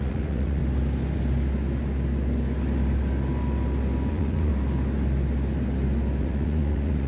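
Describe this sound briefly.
Motorboat engine running steadily at cruising speed: a deep, even drone with the rush of water from the wake.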